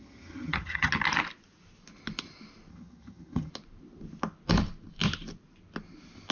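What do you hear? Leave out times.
Small plastic and metal parts of a GM seat belt buckle clicking and tapping as it is pried apart with a small screwdriver.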